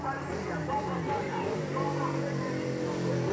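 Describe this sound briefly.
Small mini pickup truck's engine running steadily at close range as it turns and pulls away, with voices in the street.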